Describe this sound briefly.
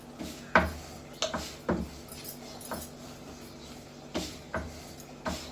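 Rolling pin clacking and rolling on a round wooden chakla board as paratha dough is rolled out.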